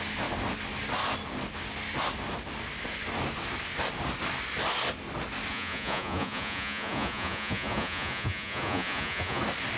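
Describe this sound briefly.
Carpet cleaning wand doing hot water extraction: a steady hiss of spray and suction.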